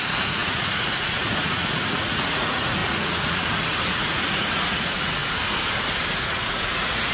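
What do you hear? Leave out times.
Queensland Rail C16 class steam locomotive venting steam with a steady, loud hiss.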